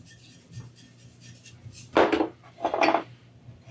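A seasoning shaker shaken over a raw turkey to re-sprinkle rub. Faint light rattles come first, then two short, louder shakes about two and three seconds in.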